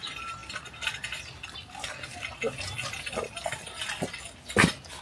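Dogs eating from metal bowls: faint, scattered clicks and smacks of chewing and licking, with one sharper click about four and a half seconds in.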